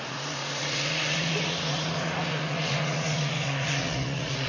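Vintage Fordson diesel tractor engine running hard at a steady pitch, under full load as it drags a tractor-pulling weight sled.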